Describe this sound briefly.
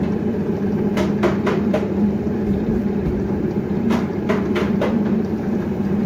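Electric dough sheeter running with a steady hum.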